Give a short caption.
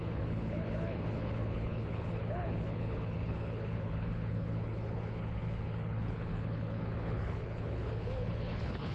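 A light aircraft's engine and propeller droning steadily, heard from inside the cabin with air rushing in through the open jump door.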